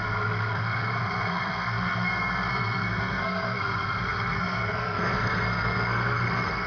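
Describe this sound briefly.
Motorcycle engine running under way, heard from the bike with a steady rush of wind.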